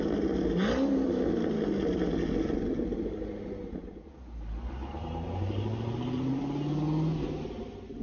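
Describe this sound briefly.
Chevrolet C6 Corvette's LS2 V8 heard from behind through its quad exhaust.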